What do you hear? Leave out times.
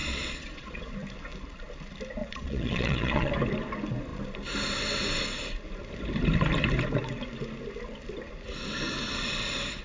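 Scuba diver breathing through a demand regulator underwater.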